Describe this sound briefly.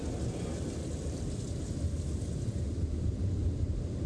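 Automatic tunnel car wash heard from inside the car's cabin: water spraying and hissing against the glass and body over a steady low rumble of the wash machinery. The spray comes in two long spells.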